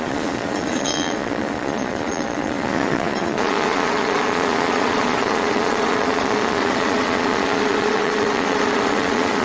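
Ship's engine running with a steady hum of several held tones, which steps up to a higher, stronger tone about three seconds in.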